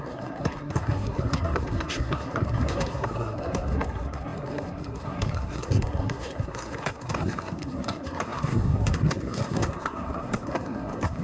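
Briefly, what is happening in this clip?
Kick scooter's small wheels rolling on a concrete sidewalk, a continuous rumble with a steady hum and repeated clicks as the wheels cross the slab joints.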